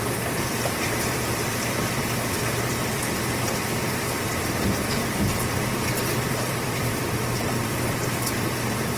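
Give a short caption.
Steady rain falling, with a few scattered ticks from individual drops.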